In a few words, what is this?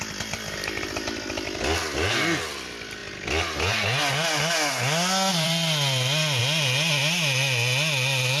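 chainsaw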